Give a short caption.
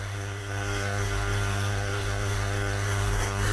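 Steady electrical mains hum and buzz picked up through the microphone and sound system.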